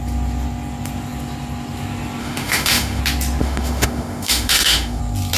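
Terubuk (Saccharum edule) stalk being peeled by hand: its leaf sheaths tear and snap in a run of short, crisp crackles starting about two and a half seconds in, the sharpest about four and a half seconds in, over a steady low hum.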